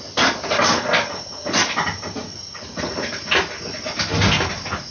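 A dog making a series of short sounds, the loudest about half a second in.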